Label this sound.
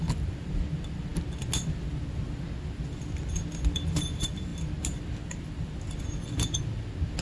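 piston ring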